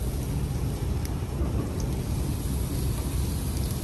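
Zucchini slices sizzling on a hot electric grill: a steady hiss over a low rumble, with a couple of faint clicks.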